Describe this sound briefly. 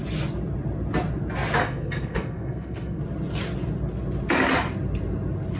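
Kitchen clatter: a run of short knocks and clinks.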